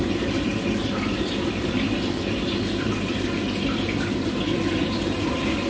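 AquaReef 275 reef aquarium's circulating water trickling and splashing steadily, over a low steady hum.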